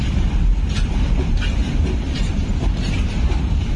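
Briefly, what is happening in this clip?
Freight train of open box wagons rolling past: a steady low rumble of wheels on rail, with scattered sharp clicks from the wheels and rail.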